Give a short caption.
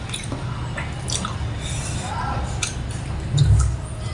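Close-up eating sounds: chewing, lip smacks and small clicks, off and on, as food is picked apart by hand and taken from a steel tray.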